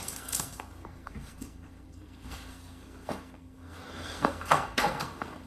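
Scattered light knocks and clicks as a person settles into a desk chair and a small dog jumps up onto the desk, with a faint steady hum underneath. The knocks come singly at first and cluster near the end.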